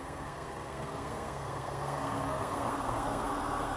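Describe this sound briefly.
City bus driving past on a wet road: its diesel engine runs under the hiss of tyres on the wet asphalt.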